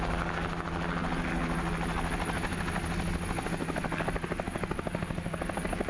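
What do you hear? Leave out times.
Light turbine helicopter flying in and landing: a steady rotor beat under a thin, high turbine whine.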